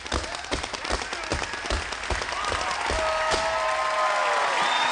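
Tap shoes striking the stage floor in a fast rhythm, closing with one hard final stamp about three and a half seconds in. Audience applause and cheering swell from just before the final stamp and carry on after it.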